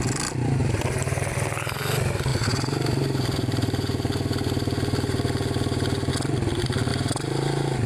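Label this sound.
motorcycle engine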